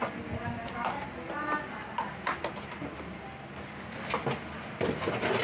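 Scattered light clicks and taps of handling at a workbench, with a louder short rustle or scrape about five and a half seconds in.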